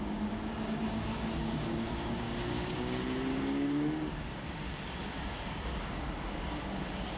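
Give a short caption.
Loaded autorack freight train rolling past with a steady rumble.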